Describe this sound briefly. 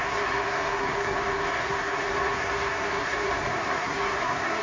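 Motorboat engine running steadily with the boat under way, a constant drone over a hiss of wind and water.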